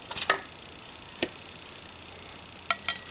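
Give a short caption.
Small metal parts clinking and ticking as a valve spring is set back onto a 2014 Subaru Forester's cylinder head by hand. The sound is a few scattered light clicks.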